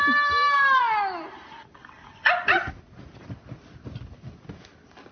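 A dog's long, high howl that holds steady, then falls away and ends a little under one and a half seconds in. About two and a half seconds in come two short high yelps, followed by faint soft scuffling.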